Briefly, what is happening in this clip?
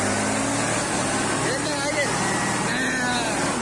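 Loaded cargo truck's engine labouring through deep mud at low speed while passing close.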